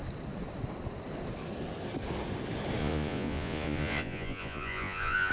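Wind buffeting the microphone over surf washing against jetty rocks. About three and a half seconds in, as a spinning fishing reel is cranked, there is a quick run of clicks and then a steady high whine.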